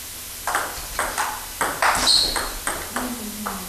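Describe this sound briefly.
Table tennis ball clicking off the rackets and the table in a rally, in short irregular runs of sharp ticks with gaps between points.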